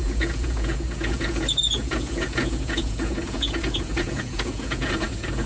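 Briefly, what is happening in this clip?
Wooden-handled wicker pulley wheel cranked fast by hand, driving a clay fan blower by cord: a rapid run of light clicking, creaking and rustling from the wicker, the wooden axle and the cord, over a low steady rumble.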